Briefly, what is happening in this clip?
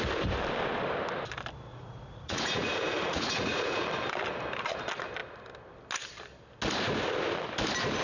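A .308 AR-10-type rifle with a 12.5-inch barrel firing.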